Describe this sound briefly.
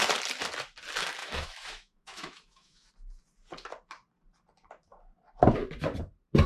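Crinkly packaging of a sticker set crinkling and tearing as it is opened by hand, in several bursts with a few light clicks between them.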